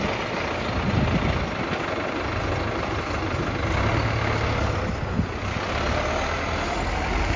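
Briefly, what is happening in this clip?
Road traffic on a snow-covered street: cars driving past one after another, swelling and fading, over the steady low hum of a heavy engine running nearby.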